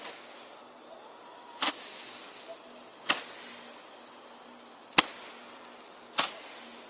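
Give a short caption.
A 20-shot Roman candle firing.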